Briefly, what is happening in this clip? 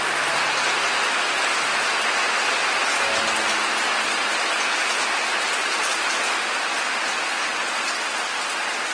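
Steady rain falling on the ground and roof, a continuous even hiss.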